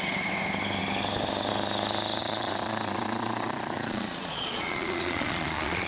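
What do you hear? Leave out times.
Scania truck diesel engines with open exhaust pipes, running loud and deep as the trucks drive past and pull away.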